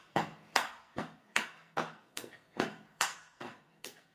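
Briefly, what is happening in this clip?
A child doing jumping jacks.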